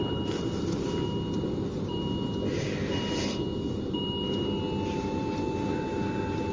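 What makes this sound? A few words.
heart monitor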